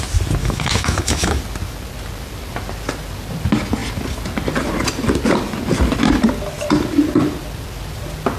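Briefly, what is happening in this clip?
Handling noise from unpacking a cardboard box: irregular rustles, scrapes and clicks as the box and the plastic device inside are touched and moved.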